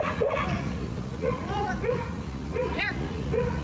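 A dog barking in short, high yips, about eight in four seconds, the loudest and highest about three seconds in.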